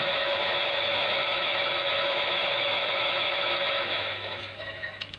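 Toy Miele Softtronic washing machine's small motor and gears whirring steadily as the drum turns, dying away about three and a half seconds in, followed by a few sharp clicks near the end.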